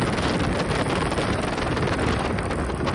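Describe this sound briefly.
Wind buffeting the microphone, a steady noisy rush that drowns out other sounds.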